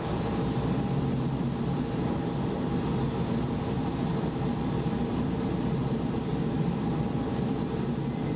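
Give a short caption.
Diesel railcar running along the track, heard from the cab.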